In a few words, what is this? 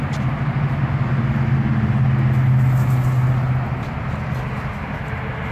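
engine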